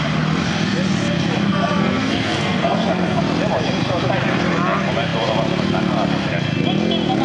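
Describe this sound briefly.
Honda CBR600RR inline-four engine revving up and falling back again and again through tight turns.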